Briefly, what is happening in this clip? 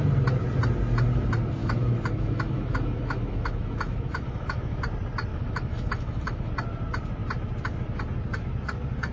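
Semi-truck's diesel engine running as the tractor creeps forward to slide the trailer tandems back.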